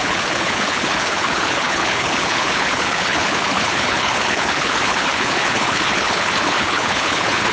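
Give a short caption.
Mountain stream rushing over rocks and small cascades: a steady, unbroken rush of water.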